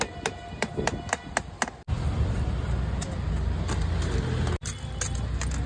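A long rod ramming the packing down between a clay tandoor liner and its steel drum: a fast, even run of sharp knocks, about four a second. After an abrupt cut, a steady low rumble takes over, with the knocks only faint.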